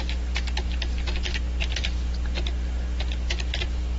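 Computer keyboard being typed on: irregular, scattered key clicks over a steady low electrical hum.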